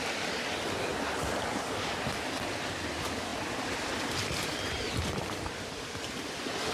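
Steady rushing of a waterfall, with a few sharp clicks scattered through it.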